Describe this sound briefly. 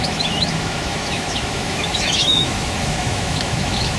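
Small birds chirping now and then over a steady outdoor background hiss and hum.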